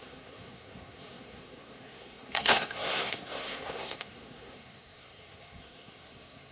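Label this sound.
knocking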